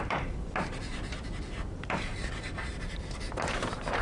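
Chalk writing on a blackboard, faint: a few sharp taps and short scratchy strokes.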